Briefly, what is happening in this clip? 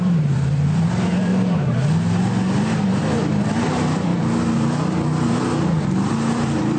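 Rock buggy's engine revving hard as it climbs a steep rocky hill, its pitch rising and falling again and again as the throttle is blipped and held.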